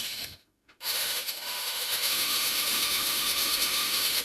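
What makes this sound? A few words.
RC car motor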